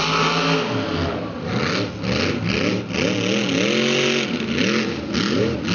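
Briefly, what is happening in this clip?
Over Bored monster truck's engine revving hard, its pitch climbing and falling over and over as the throttle is worked.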